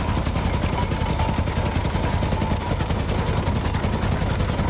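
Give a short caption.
Ivel tractor's twin-cylinder petrol engine running under load with a rapid, popping exhaust beat as it pulls a binder through standing oats.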